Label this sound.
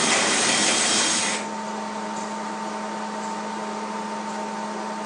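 cordless drill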